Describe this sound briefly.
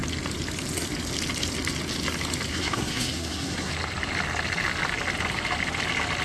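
Whole fish frying in hot oil in a wok, sizzling with dense crackling pops.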